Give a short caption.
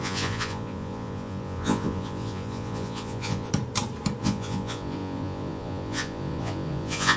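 A metal utensil clicking and clinking against a glass measuring cup while beating eggs mixed with chopped vegetables: scattered light taps, a few quick runs of them, over a faint steady low hum.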